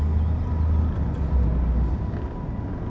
from the window, evening sounds of trafic and birds